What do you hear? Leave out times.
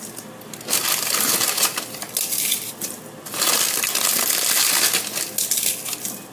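Ritz crackers being crushed into crumbs.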